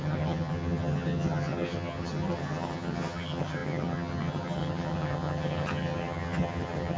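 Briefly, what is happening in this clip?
Background voices over a steady low hum.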